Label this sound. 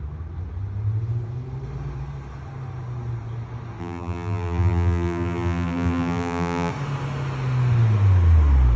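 car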